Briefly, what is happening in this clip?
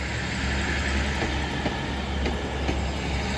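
Diesel train passing over a level crossing: a steady engine drone with wheels clattering over the rail joints.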